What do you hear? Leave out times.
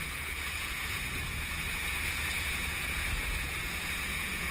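Jeep Wrangler JK fording a river, heard from inside the cab: the engine runs with a steady low rumble while river water rushes and splashes against the body, with a few small knocks.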